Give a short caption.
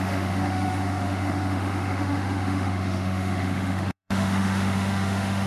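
Komatsu D53P bulldozer's diesel engine running with a steady low drone, and a faint whine that rises and falls now and then.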